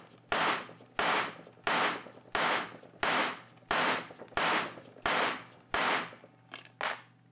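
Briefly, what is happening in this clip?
A hammer beating on the back of a steel blade to drive it through a flattened lead disc into a wooden block, cutting off pieces for shot.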